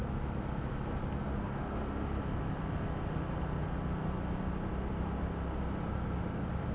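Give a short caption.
Honda ADV 160 scooter's single-cylinder engine running steadily under way, its pitch drifting gently up and down, over a low rumble.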